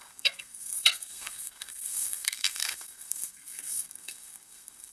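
Close-miked eating sounds: crunchy chewing, with a few sharp clicks of a fork against a plate, the loudest about half a second in.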